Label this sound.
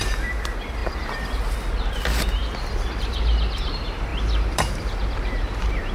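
branch snapping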